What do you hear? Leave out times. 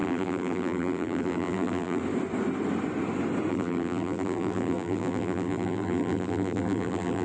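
Compact rice combine harvester running steadily while it cuts and threshes rice: an even, dense mechanical din of engine and machinery, unchanging throughout.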